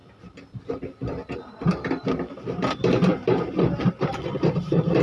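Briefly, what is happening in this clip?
Screwdriver working the mounting screws of a microwave oven magnetron, with irregular metallic clicks, scrapes and rattles in several bursts separated by short pauses.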